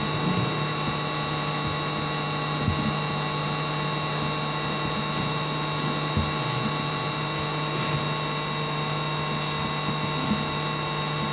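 Steady electrical mains hum from the sound system, with a few faint, soft knocks.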